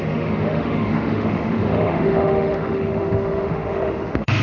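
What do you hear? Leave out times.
Firefighting helicopter, carrying a water bucket, running overhead: a steady rotor-and-turbine noise.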